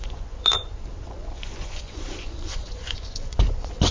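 Oil-painting brushwork: faint scratchy brush strokes, with one sharp clink about a second in and a dull thump near the end.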